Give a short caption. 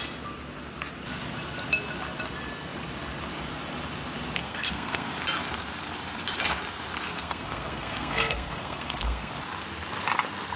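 Cooking in a cast-iron skillet on a portable gas burner.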